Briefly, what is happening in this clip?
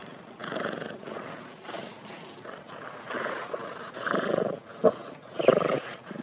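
Domestic cat purring, rising and falling in swells with its breathing.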